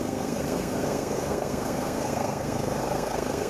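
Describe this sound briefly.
Rescue helicopter hovering low overhead: steady, loud rotor and engine noise with the fast, even chop of the main rotor blades.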